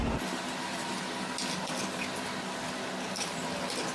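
Brief noise at the very start, then a quiet room with a few faint, short clicks from the mesh router nodes and their power plugs being handled.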